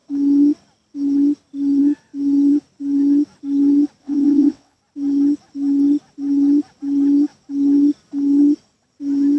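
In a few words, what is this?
buttonquail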